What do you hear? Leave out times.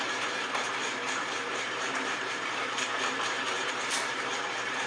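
1940 Sheldon 11-inch metal lathe running under power, a steady mechanical whir of its gear train with the apron power feed engaged.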